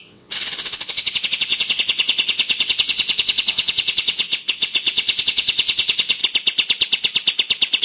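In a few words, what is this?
crested jay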